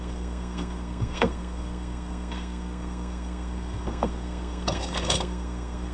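Hand tools tapping and clicking lightly against a wooden workbench and clay slab a few times, then a brief scrape and rattle of tools near the end, over a steady low hum.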